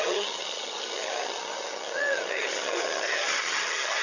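Engine and propeller of a Mitchell A-10 ultralight running as the aircraft flies low past, growing louder near the end. A voice is heard in short snatches over it.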